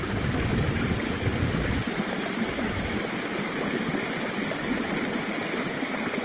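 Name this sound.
creek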